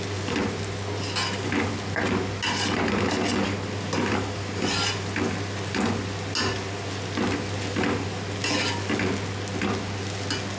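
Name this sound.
stirring pot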